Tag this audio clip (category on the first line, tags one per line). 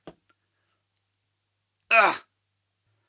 Sound effects > Human sounds and actions
hit
henchman
male
goon
vocal
voice
fighting
groan
fight
combat